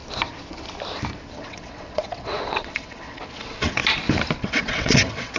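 Bulldog puppy chewing hand-fed dry kibble close to the microphone: faint crunches and mouth clicks at first, then a run of loud, sharp crunches from about three and a half seconds in.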